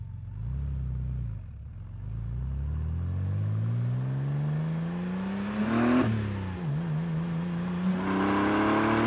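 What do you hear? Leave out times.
Porsche 911 Speedster's air-cooled flat-six heard from the open cockpit: running at a steady cruise.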